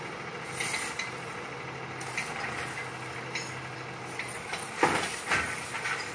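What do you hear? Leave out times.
Automated side-loader garbage truck.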